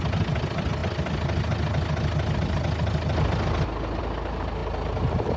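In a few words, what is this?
truck engine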